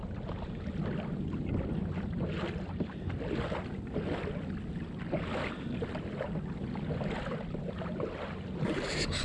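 Water splashing and lapping against the hull of a pedal-driven kayak under way, with wind on the microphone. A louder rush of water comes near the end before the sound cuts off suddenly.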